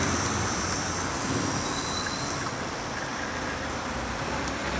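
H0 model tram running on the layout's track: steady rolling noise with a faint high whine.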